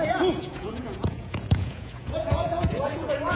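A football being kicked and bouncing on a concrete court: several sharp thuds, the loudest about halfway through, over shouting voices.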